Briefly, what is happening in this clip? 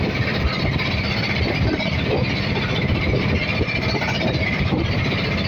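Motorized outrigger boat's engine running at a steady pace, a continuous drone with a constant high whine riding on it.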